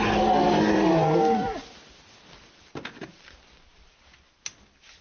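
A sudden loud, deep moan that starts at once, lasts nearly two seconds and drops in pitch as it dies away, followed by faint rustles and clicks.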